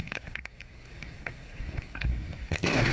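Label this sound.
thunder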